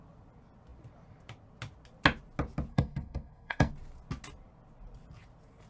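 A quick run of knocks and taps from about a second in to nearly four and a half seconds in, the two loudest about two and three and a half seconds in: hands handling trading cards on a tabletop.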